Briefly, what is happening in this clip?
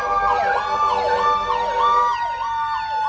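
Sirens of several fire trucks sounding together: fast yelps and slower wails overlap, with steady horn tones breaking in now and then.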